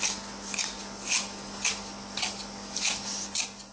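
A grooming tool drawn in short strokes through an Airedale Terrier's wiry facial hair: about seven brief rasping swishes, roughly two a second.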